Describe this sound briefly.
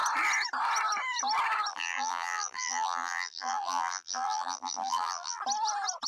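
White-breasted waterhen (ruak-ruak) chicks calling for the hen.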